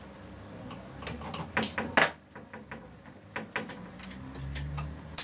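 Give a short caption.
Light clicks and knocks of hands handling a Retay T20 air rifle's scope and mounts.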